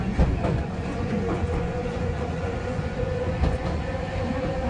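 Keifuku Kitano Line tram running along the track, heard from inside the cab: a steady rumble with a steady whine from about half a second in, and the wheels clicking a few times over the rail joints.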